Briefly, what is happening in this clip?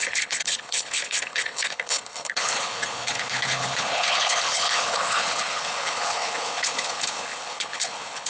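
Metal parts of a portable band saw's chain drive handled during reassembly.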